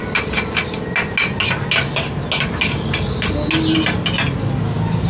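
Light, sharp metal clicks and taps from a metal ladle against a stainless steel basin, several a second at an irregular pace.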